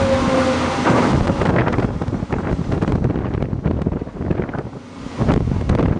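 Tracked excavator working, its diesel engine running with a held hydraulic whine. Several sharp clanks from the bucket and arm, the loudest just after the start.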